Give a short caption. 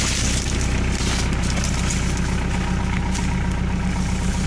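A Kioti DK40se compact tractor's diesel engine idling steadily.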